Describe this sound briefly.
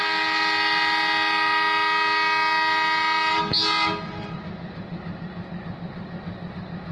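Diesel locomotive horns sound in long blasts, the third one the loudest.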